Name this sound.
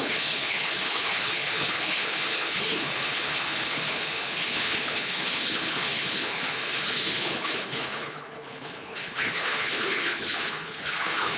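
water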